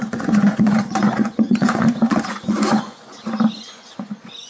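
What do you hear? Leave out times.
A dog playing rough with a plastic flower pot on bare dirt.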